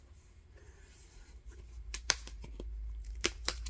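Cardboard pages and a pull-tab of a board book being handled: soft sliding and rubbing, with a few sharp clicks about two seconds in and again about three and a half seconds in, over a low steady hum.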